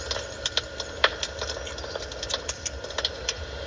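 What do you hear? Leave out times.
Crackling of a recorded wood fire in a fireplace: irregular sharp pops and snaps over a steady low hum.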